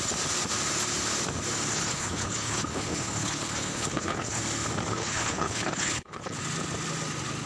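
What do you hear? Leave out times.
Motorcycle tricycle engine running steadily while riding along a road, with wind buffeting the microphone.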